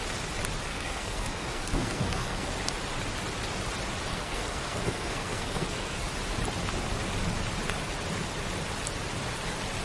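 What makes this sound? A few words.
rain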